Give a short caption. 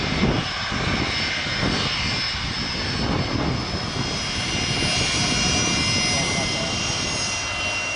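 Jet airliner engines running: a steady rumble.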